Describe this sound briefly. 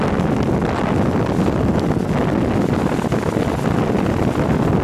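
Heavy wind noise on the microphone over the steady drone of a moving vehicle.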